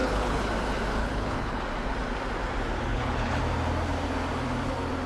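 Street traffic noise: a steady rush, with a low engine hum that grows stronger partway through. It fades out near the end.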